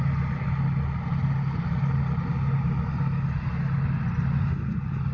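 Engines of a departing passenger ship running, a loud steady low drone with an even rushing noise over it.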